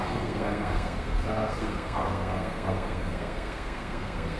In the station lobby, small station